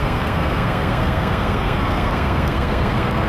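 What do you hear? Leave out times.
Steady outdoor background noise, a constant low rumble with hiss above it and no distinct events.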